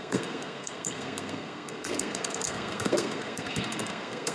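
Computer keyboard keys being typed and backspaced as code is edited, a run of faint, irregular clicks. There is one sharper click about a third of a second in and quicker keystrokes in the second half.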